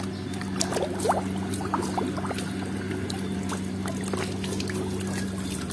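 Water sloshing and splashing in a plastic basin as a muddy plastic toy cow is swished and rubbed clean by hand, with small gurgles and drips. A steady low hum runs underneath.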